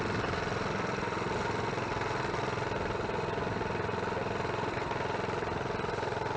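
Coleman mini bike's small single-cylinder engine running steadily as the bike rides along, with a fast, even chugging.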